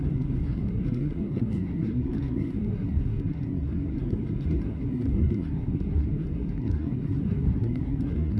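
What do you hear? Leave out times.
Cabin noise of a Boeing 737-800 taxiing: a steady low rumble from its CFM56-7B turbofan engines at low power, with a faint high whine held at a steady pitch.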